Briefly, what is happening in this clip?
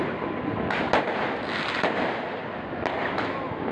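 New Year's Eve fireworks and firecrackers going off all over a city at once.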